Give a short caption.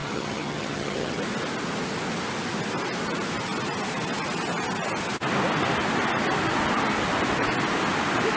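Hot spring water of the Saturnia cascades pouring over travertine terraces.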